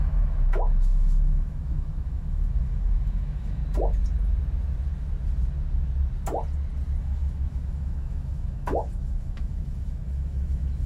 poems garden, Via Pasquale Besenghi, Trieste, Italy - abandoned well
small stones and dry leaves falling into forgotten well
7 September